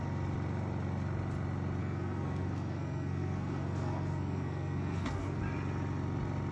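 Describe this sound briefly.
Small Honda portable inverter generator engine running at a steady, even speed. A handful of sharp clicks and knocks from handling the unit and its gas fittings sound over it.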